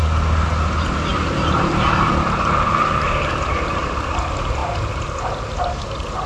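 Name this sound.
water trickle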